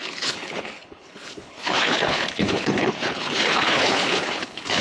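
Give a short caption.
Plastic tarp rustling and crinkling in irregular bursts as it is handled and brushed.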